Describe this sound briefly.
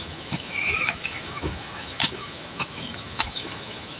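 Small hand hoe striking the soil: about eight sharp, irregular ticks.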